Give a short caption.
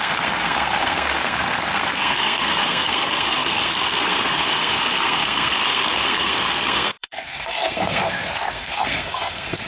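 Noodles in broth simmering in a blackened wok over a wood fire: a steady bubbling hiss.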